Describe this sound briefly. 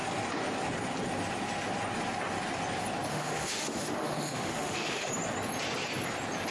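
Sawmill lumber conveyor running, its chains and lugs dragging rough-sawn boards along a metal deck: a loud, steady mechanical clatter broken by frequent clanks of boards and metal. A steady whine comes and goes over it.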